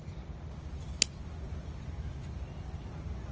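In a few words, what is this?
multitool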